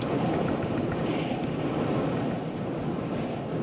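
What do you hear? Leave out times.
Violent tornado inflow wind buffeting a storm-chase vehicle and its microphone: a loud, steady, low rushing rumble, with a few faint sharp ticks of things striking.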